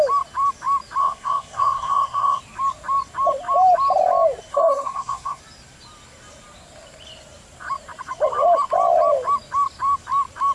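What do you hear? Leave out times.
Zebra doves (perkutut) cooing.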